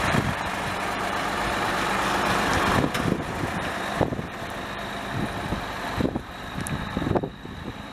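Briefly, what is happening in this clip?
Cummins 8.3-litre six-cylinder turbo diesel of a 1993 Ford L8000 yard truck running steadily, with uneven low thumps over it.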